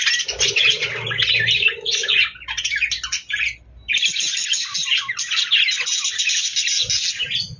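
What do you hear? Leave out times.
A group of budgerigars chattering: a dense, continuous run of fast high-pitched chirps, warbles and squawks, broken by a few short pauses.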